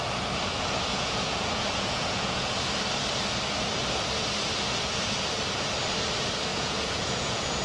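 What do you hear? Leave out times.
Airbus A380's four turbofan jet engines running as the airliner rolls on the runway.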